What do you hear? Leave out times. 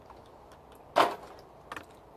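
Scattered knocks and clicks of tools and small parts being handled during wiring work.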